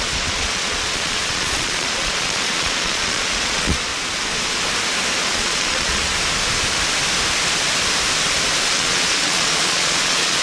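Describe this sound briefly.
Steady rush of water pouring over a wide, low rock-ledge cascade on Taughannock Creek. A few brief low bumps stand out.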